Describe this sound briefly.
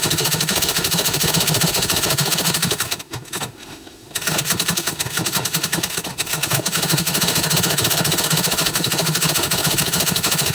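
Antique treadle sewing machine stitching embroidery: a fast, even run of needle strokes through fabric in a hoop.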